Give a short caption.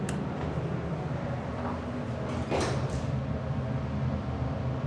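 ThyssenKrupp high-rise traction elevator heard from inside the car.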